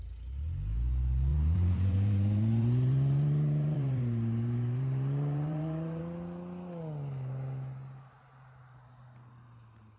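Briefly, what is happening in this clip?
Mercedes C350's M276 V6 through an aftermarket Becker exhaust, idling.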